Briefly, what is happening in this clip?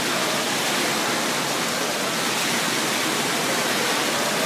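Steady rushing and bubbling of churning pool water, with faint voices in the background.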